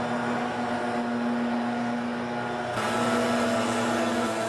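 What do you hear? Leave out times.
Gas-powered backpack leaf blower's two-stroke engine running at high throttle.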